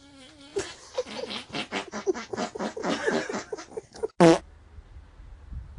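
A dog's fart heard as a short low buzz, followed by a few seconds of rapid pulsing sounds, about four or five a second. One loud short cry comes about four and a half seconds in.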